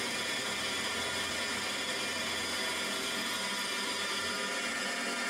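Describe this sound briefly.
Drill running steadily during chain drilling, boring a row of holes in metal stock, with an even whirring hum that does not change.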